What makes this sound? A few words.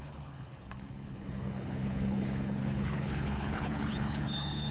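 vehicle engine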